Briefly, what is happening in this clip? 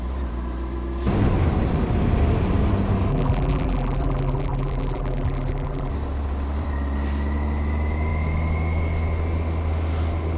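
Kawasaki GTR1400 motorcycle being ridden at road speed: steady wind rumble on the microphone over the inline-four engine's drone.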